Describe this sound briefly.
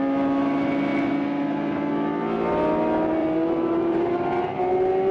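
2011 Suzuki GSX-R 750's inline-four engine running hard on track, pitch rising and falling with the throttle through the corners. There are a few brief sharp dips and jumps in pitch.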